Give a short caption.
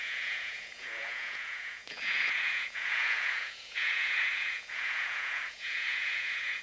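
Breathing into an F-15 crew member's oxygen-mask microphone on the hot intercom.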